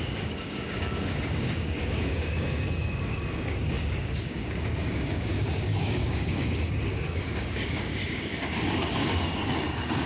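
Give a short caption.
New York City subway train on the elevated BMT Jamaica Line running through the station, a loud steady rumble with wheels clattering over the rail joints.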